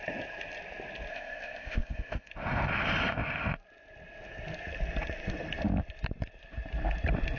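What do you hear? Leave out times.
Underwater sound through an action camera's housing: a steady hum with faint clicks.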